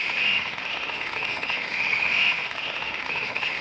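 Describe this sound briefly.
A dense, steady chorus of high calls from the marsh, strongest in one narrow high band.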